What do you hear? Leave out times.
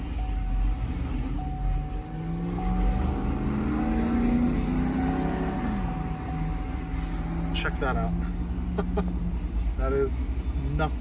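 A GMC Sierra's cammed V8 (BTR stage 4 cam) idling through a Corsa Extreme equal-length exhaust with no resonators, heard from inside the cab as a steady low rumble.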